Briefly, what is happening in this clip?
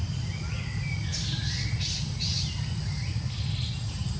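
Birds chirping and calling in several short bursts of quick, sweeping notes. Beneath them are a steady low rumble and a faint, steady high tone.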